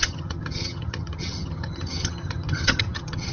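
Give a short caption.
Hand-lever grease gun being pumped into a trailer wheel hub through the Dexter grease fitting on the spindle end.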